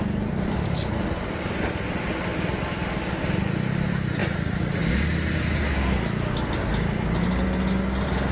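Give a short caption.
Motorcycle and scooter engines idling in a steady low drone, with a few light clicks.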